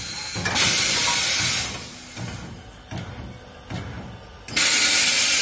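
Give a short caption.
Glasino multifunction CNC glass cutting table at work.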